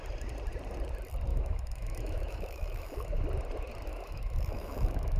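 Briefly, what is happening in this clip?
Wind rumbling on the microphone and small waves lapping on a gravel shore, with the soft whir of a spinning reel cranked steadily to reel in a hooked fish.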